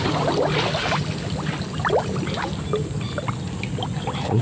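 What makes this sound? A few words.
water splashing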